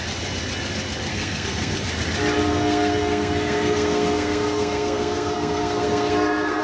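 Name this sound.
train horn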